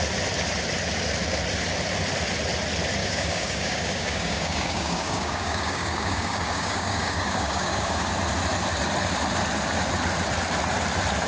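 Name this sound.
waterfall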